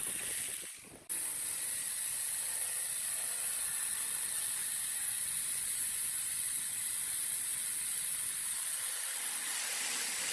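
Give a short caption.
Jigsaw cutting a pine board.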